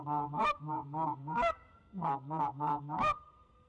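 Short reed goose call (a Tim Grounds call) blown in a laydown murmur: two runs of low, rapid, rolling chatter, with sharp high clucks that break upward, once about two-thirds of a second in, again near the middle, and once ending the second run. The clucks are thrown in at random to keep the feeding flock's excitement alive in the laydown call.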